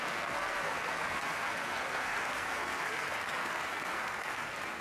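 Audience applauding, a steady spell of clapping that dies away near the end.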